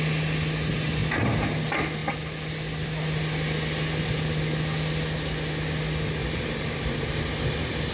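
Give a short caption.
An engine running steadily with a low hum.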